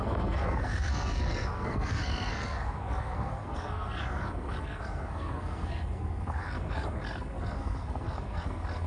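Crows cawing: a few harsh caws in the first few seconds, then shorter calls scattered through the rest, over a low steady rumble.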